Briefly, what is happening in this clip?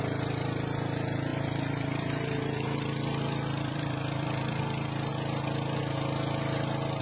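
An engine running steadily.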